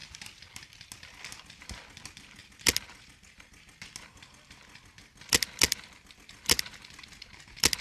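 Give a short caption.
Paintball marker shots: about a dozen sharp pops, singly and in quick groups of two or three, spread irregularly.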